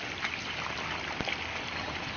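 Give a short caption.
Shallow creek trickling over stones, with a dog's legs splashing in the water now and then as it wades about.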